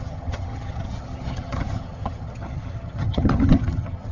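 Wind rumbling on the microphone, with scattered light taps and knocks and a slightly louder muffled stretch about three and a half seconds in.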